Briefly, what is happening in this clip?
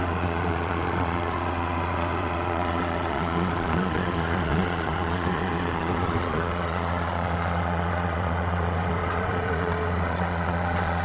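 Hitachi Zaxis 200 hydraulic excavator's diesel engine running steadily as the machine works, with a whine that rises and falls over the hum.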